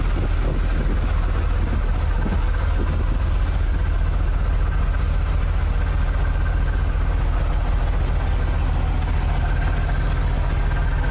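Fishing boat's engine running steadily with a low, even hum.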